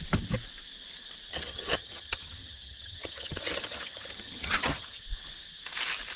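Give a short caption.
Irregular short bursts of rustling and crunching in dry leaf litter as a forager moves and picks mushrooms, over a steady high drone of forest insects.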